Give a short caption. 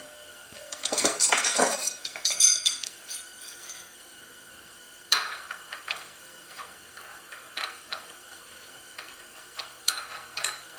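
Metal engine parts clinking and clattering in short clusters as a clutch sprocket and clutch parts are handled and fitted in the aluminium crankcase of a 1955 Zündapp scooter engine.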